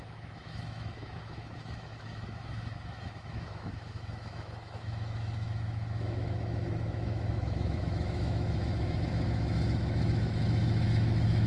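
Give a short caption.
BNSF diesel locomotive approaching and passing close below.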